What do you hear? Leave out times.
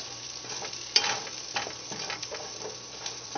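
Asparagus sizzling in a hot, oiled nonstick frying pan over high heat, with a spatula scraping and knocking against the pan as the pieces are stirred.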